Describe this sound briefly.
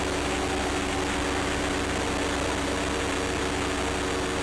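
A steady drone.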